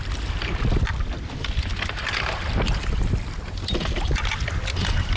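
Wind buffeting the microphone in a low rumble while choppy water splashes against a kayak hull, with scattered sharp knocks and clatters.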